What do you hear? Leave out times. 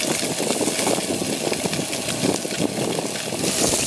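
Fish pieces frying in oil in a cast iron skillet over a propane camp burner, sizzling and crackling.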